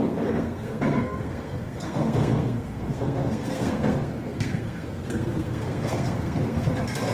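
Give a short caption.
Steady low rumble of vehicles and engines, broken by irregular knocks and clatter.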